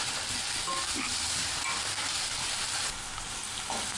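Chopped onions frying and sizzling in oil in a stainless steel kadai, with a steel spatula scraping and clicking against the pan as they are stirred. The sizzle eases about three seconds in.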